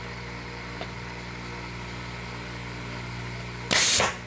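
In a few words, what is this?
staple gun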